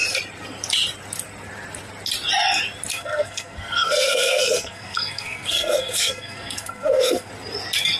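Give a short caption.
Close-miked eating: noodles being slurped and chewed in short noisy bursts, with wooden chopsticks repeatedly clicking against a glass bowl.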